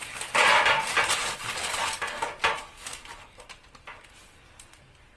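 A square metal baking frame is set down and shifted on a parchment-lined baking tray: metal clattering and scraping with paper rustling. It is loudest about half a second in, then a few lighter knocks, and it fades out after about three seconds.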